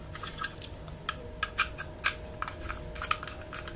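Irregular small clicks and scrapes of a screwdriver turning the terminal screws of a plastic modular 32 A DP switch held in the hands.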